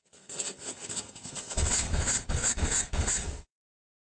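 Pen scratching on paper in drawing strokes: light scratches at first, then about five louder quick strokes that cut off abruptly.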